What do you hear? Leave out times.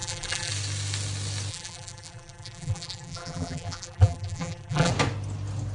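Hot roast goose sizzling on an oven rack, its fat spitting in the heat, over a steady low hum.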